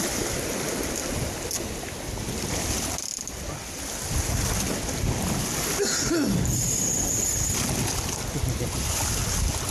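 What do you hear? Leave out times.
Sea waves washing and surging against a rock ledge, with wind buffeting the microphone.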